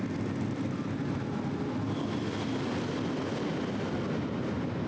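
Several Harley-Davidson police motorcycles running together in formation: a loud, steady engine rumble with a rapid pulse.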